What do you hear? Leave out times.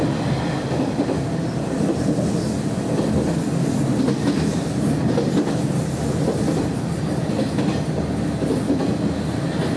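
Running noise inside a Nishitetsu 5000 series resistance-controlled electric train at speed: a steady rumble of wheels on rail with a clickety-clack of rail joints and a steady motor hum.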